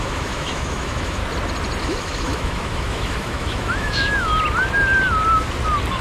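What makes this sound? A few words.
dog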